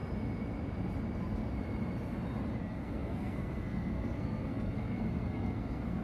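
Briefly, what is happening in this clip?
Seoul Subway Line 1 electric train (set 311x28) pulling into the station. It makes a steady rumble of wheels on rail.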